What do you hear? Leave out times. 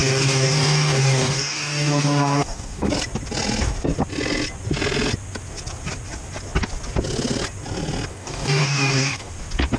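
Sped-up workshop handling of plywood parts: many quick knocks and clicks as the pieces are moved and fitted together.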